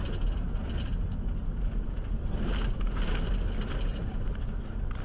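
Ford E150 van heard from inside the cab while driving up a rough dirt road: a steady low engine and road rumble, with scattered knocks and rattles as it jolts over the rocky surface.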